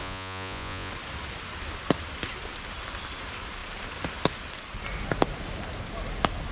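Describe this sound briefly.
Steady heavy rain.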